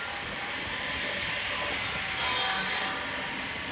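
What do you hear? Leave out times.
Firewood cutting machine running steadily while its rotating disc cuts logs into short pieces.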